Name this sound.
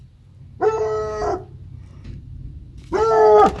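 dog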